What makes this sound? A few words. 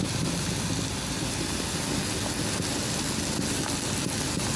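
frying food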